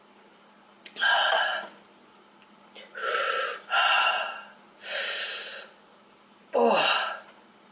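A woman huffing out hard through an open mouth, five heavy breaths over about six seconds, the last ending in a voiced sigh that falls in pitch. She is cooling a mouth that is burning from spicy noodles.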